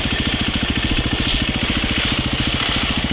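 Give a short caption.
Off-road motorcycle engine running while riding over rough ground.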